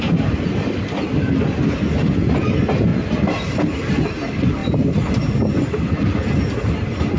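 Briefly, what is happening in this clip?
Passenger express train running on the rails, heard on board: a steady loud rumble with frequent irregular knocks and rattles from the running gear.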